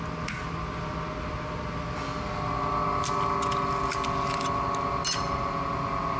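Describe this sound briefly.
Acer AGS-1224AHD hydraulic surface grinder running.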